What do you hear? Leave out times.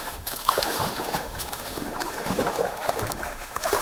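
Lake water lapping and splashing against the side of a fishing boat, with frequent small splashes and knocks.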